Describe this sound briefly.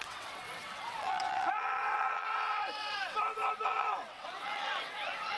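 Football game crowd in the stands, many voices shouting and cheering over one another.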